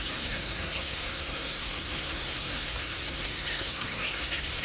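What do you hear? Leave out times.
Garden pond water splashing and trickling steadily.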